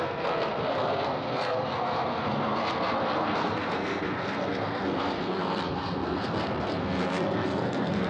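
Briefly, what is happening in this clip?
Avro Vulcan bomber's four Rolls-Royce Olympus turbojets, a loud continuous jet roar with crackle as the aircraft climbs away.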